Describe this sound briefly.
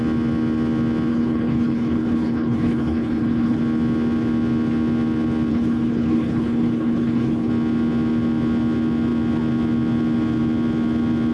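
Cabin drone of a Boeing 737-800 climbing out after takeoff, from its CFM56-7 turbofan engines: a steady hum with two strong low tones over a constant rush of air noise.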